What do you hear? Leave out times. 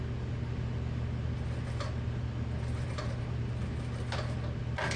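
Industrial sewing machine's motor humming steadily while the needle is not stitching, with scattered small clicks and rustles of the fur and tape being handled.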